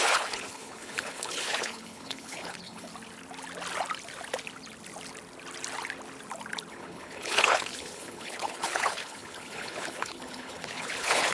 Close miking of waves gently crashing onto the shore, near where rio Tracão meets rio Tejo (between Oriente and Sacavém, Lisboa). Recorded with a zoom H5 internal mics (XY stereo 90º).
24 May, ~18:00